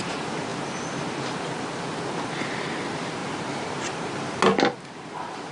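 Scissors snipping crochet yarn: a quick double snip near the end, after a stretch of low steady hiss.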